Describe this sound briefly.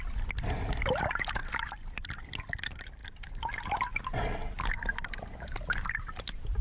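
Water gurgling and sloshing heard underwater, in irregular surges, as a spearfisher swims and dives.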